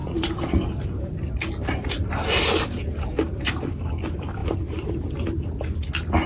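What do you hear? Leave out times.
Close-miked chewing and biting on curried chicken leg meat, with many short wet mouth clicks and two longer rasping stretches as the meat is pulled apart by hand.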